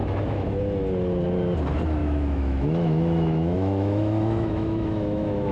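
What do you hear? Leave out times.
Side-by-side UTV engine heard from the cab, its pitch rising and falling over and over as the throttle is worked across sand dunes.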